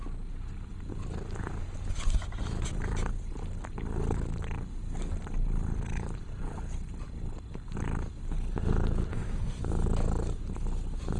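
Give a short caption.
Calico cat purring steadily right against the microphone, with small wet clicks of licking as she grooms her fur.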